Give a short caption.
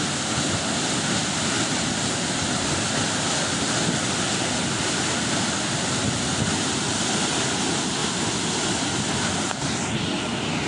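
Burst water-supply pipeline gushing a tall fountain of muddy water under high pressure, a steady, loud rushing of water that does not let up.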